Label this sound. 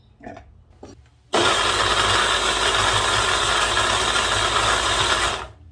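food processor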